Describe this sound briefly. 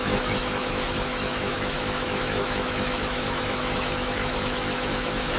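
Steady hiss with a constant hum.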